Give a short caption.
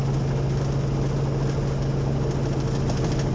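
Helicopter engine and rotors running, heard from inside the cabin as a loud, steady drone with a constant low hum.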